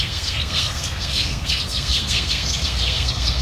Autumn sparrows chatter in bushes near the fjord, Nørgårdvej, Struer, Denmark - Autumn sparrows chatter in bushes near the fjord
A grey late September day, with distant waves and digging machine.
28 September